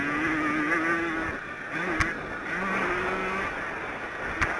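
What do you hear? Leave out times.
Single-cylinder 50 cc two-stroke engine of a Jawa Pionýr-based race moped at high revs, heard from on board; its pitch holds steady on the straights and several times drops and climbs again as the throttle is closed and reopened for the corners. A couple of sharp knocks are heard along the way.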